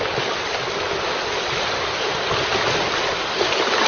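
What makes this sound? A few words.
river rapids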